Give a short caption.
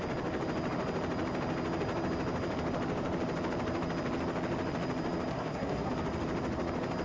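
Diesel bus engine running steadily at cruising speed, with loud, even road noise and a steady engine hum throughout.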